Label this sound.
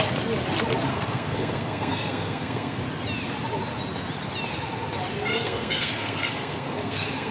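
animal calls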